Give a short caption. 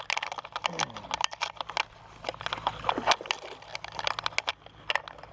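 A steady low hum with scattered sharp clicks from handling a baitcasting rod and reel.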